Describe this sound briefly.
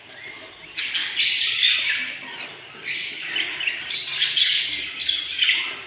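Budgerigar chicks about 17 days old chirping and squawking in their nest box.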